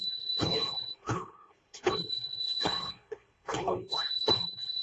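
A handheld immersion blender purées cooked apples into applesauce in a pressure cooker pot. It is run in three short pulses, each about a second on and a second off, with a steady high whine during each one.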